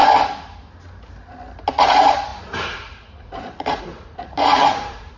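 Saw file rasping across the teeth of a hand saw clamped in a saw vise, sharpening it crosscut: about six separate short strokes at uneven intervals.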